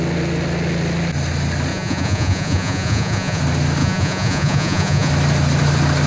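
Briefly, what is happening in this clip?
Massey Ferguson combine harvester running steadily at work, a continuous engine and machinery drone with a steady low hum.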